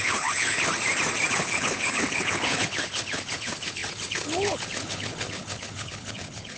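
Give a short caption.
Battery-powered gear drive of a large RC dragon ornithopter flapping its wings in flight: a rapid, even mechanical ticking with a thin high whine.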